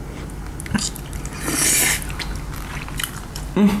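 Close-miked mouth sounds of eating saucy tteokbokki rice cakes and noodles: soft chewing clicks, a breathy slurp about two seconds in, and a short voiced "mm" near the end.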